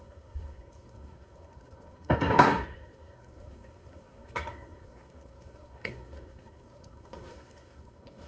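A loud clatter of kitchenware about two seconds in. After it, a wooden spatula stirs simmering black-eyed pea curry in a pan, knocking against the pan a few times at intervals of a second or two.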